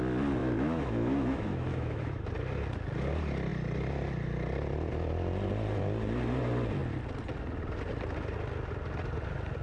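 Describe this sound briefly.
KTM 690 Enduro's single-cylinder engine on the move, its revs rising and falling several times as it accelerates and backs off.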